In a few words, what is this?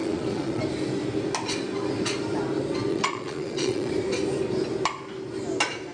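gym weights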